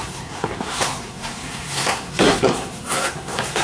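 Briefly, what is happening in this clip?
Cardboard graphics-card box being handled and opened: the inner box slid out of its sleeve and the lid and foam lifted, giving irregular taps, scrapes and rustles.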